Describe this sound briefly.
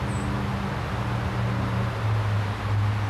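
A steady low mechanical drone with a slight, slowly shifting pitch.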